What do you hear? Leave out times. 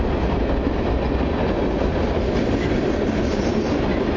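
Freight cars of a long mixed freight train, boxcars and tank cars, rolling past close by: a steady rumble and clatter of steel wheels on the rails.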